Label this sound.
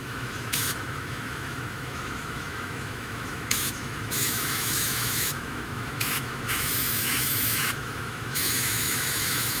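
airbrush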